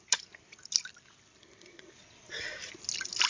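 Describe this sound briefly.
Wet squelching and a few short sharp clicks as fingers work in waterlogged sand, pulling a sea worm out of its burrow.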